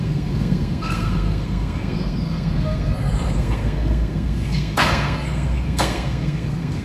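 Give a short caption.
Steady low rumble of road traffic.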